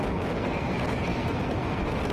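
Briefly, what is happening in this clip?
Steady rush of wind over the microphone and running noise of a passenger train coach at high speed, heard from an open coach door.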